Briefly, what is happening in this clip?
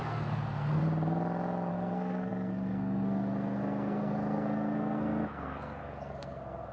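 Competition cars on a hillclimb run accelerating hard past, one after another, with abrupt cuts between them.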